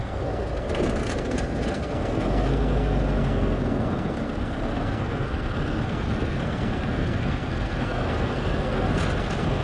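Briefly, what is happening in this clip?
Car on the move: steady engine and road noise.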